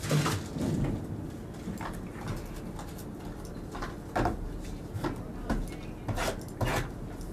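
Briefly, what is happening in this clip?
Trading card packs and cards being handled on a tabletop: scattered taps and clicks, about half a dozen spread through the stretch, over a faint steady low background.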